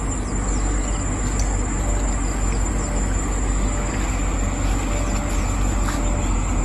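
Insects trilling steadily in one continuous high-pitched tone, over a steady low rumble.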